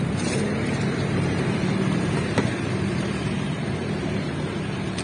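Steady drone of road traffic with a low engine hum, unbroken throughout.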